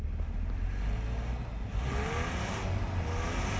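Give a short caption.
Jeep Wrangler's engine revving up and down as it pushes through deep snow, its pitch rising and falling several times over a heavy low rumble.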